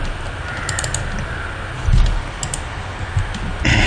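A few faint, scattered computer mouse and keyboard clicks, with a soft low thump about two seconds in and a louder knock just before the end.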